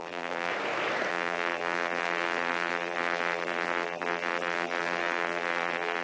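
Audience applauding, swelling over the first second and then holding steady.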